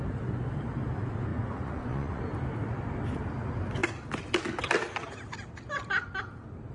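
Skateboard wheels rolling over pavement with a steady rumble, then, about three and a half seconds in, a rapid clatter of knocks and scrapes as the rider falls and the board skids away.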